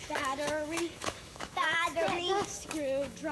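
Young children's voices talking and calling out in play, with a few sharp clicks between them.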